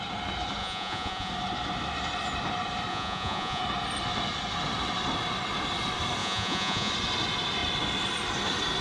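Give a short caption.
SR U class 2-6-0 steam locomotive running slowly in towards the listener and growing steadily louder, with a steady high squeal and the hiss of steam as it comes alongside.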